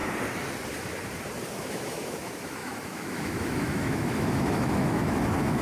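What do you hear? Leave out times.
Ocean surf breaking and washing up a sandy beach.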